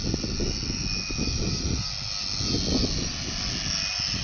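Electric angle grinder sanding a metal beach-umbrella pole down for painting, a steady high whine, with wind buffeting the microphone.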